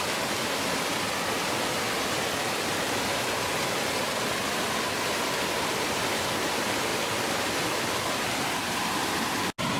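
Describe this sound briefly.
Small woodland waterfalls pouring over rock ledges into a rocky stream: a loud, steady rush of falling and splashing water.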